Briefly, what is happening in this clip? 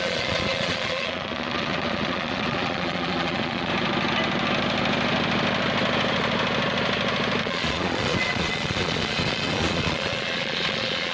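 Stationary single-cylinder diesel engine running steadily under load, driving a homemade circular sawbench. The blade rips through ketepeng wood in several passes, its cutting hiss swelling and easing over the engine's steady knock.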